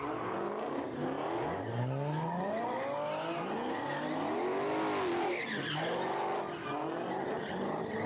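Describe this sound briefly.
Dodge muscle-car HEMI V8s revving hard, the engine pitch swinging up and down again and again over the hiss of spinning tyres.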